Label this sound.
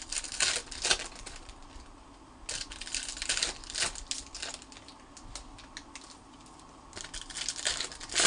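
card pack wrapper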